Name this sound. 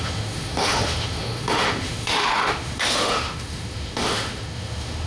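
stirring spoon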